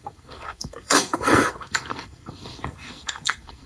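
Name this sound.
chewing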